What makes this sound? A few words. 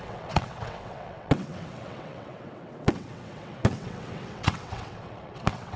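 fireworks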